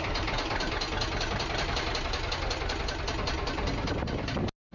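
Fishing boat's engine idling with a steady, rapid knocking beat, mixed with wind on the microphone. The sound cuts out for a moment near the end.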